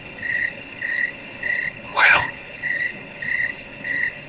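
A cricket chirping at night in an even, steady rhythm, a bit under two chirps a second. About two seconds in, one short loud noise stands out above it.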